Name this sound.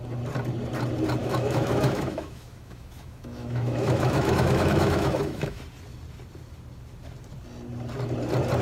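sewing machine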